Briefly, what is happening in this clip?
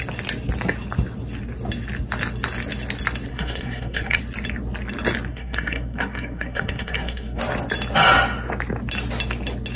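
A cat eating from a stainless steel bowl.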